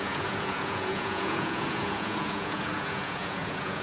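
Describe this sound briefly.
Märklin H0 model trains running on metal M-track: a steady rolling rattle of wheels on the rails with the hum of the locomotive motors.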